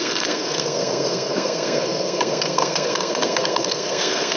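A metal spoon clicking and scraping against a collapsible silicone cup as hot chocolate is stirred, the clicks coming in a quick run from about two and a half seconds in, over a steady hiss.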